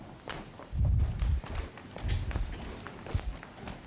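Footsteps of two people walking across a wooden stage floor: a few faint, soft low thuds with light clicks.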